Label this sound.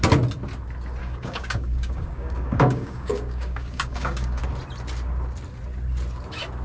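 boat engine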